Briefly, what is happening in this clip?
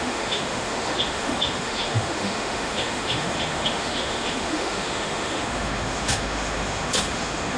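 Outdoor forest ambience: a steady hiss with a thin high insect whine and scattered clusters of short high chirps.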